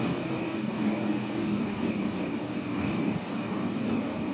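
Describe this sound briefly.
Steady road and engine rumble of a car driving at highway speed, heard from inside the car.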